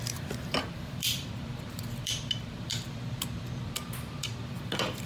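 Natural-stone jewelry being handled: a scattering of about seven sharp, irregular clicks and clacks as beads and pieces knock together.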